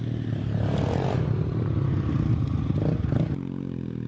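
Dirt bike engine running close by, its note shifting as the rider rides across the grass. About three and a half seconds in, it gives way to a steadier, lower engine note.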